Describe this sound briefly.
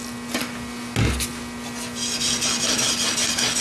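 Chisel clamped in a honing-guide jig being worked back and forth on an extra-fine DMT diamond sharpening plate: a steady gritty scraping of steel on diamond, the final honing of the edge.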